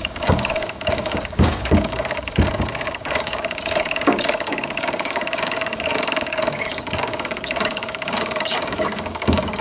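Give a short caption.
An engine running steadily, with a string of sharp knocks and clanks from metal gear being handled.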